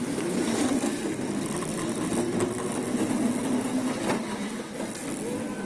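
A vehicle's motor running steadily, its pitch wavering slightly.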